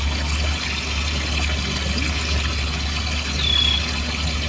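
Steady pouring, trickling water over a low steady hum, with one brief high whistle about three and a half seconds in.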